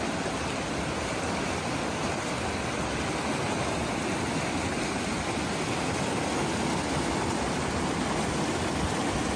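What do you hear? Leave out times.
Fast mountain river rushing over rocks and shallow riffles.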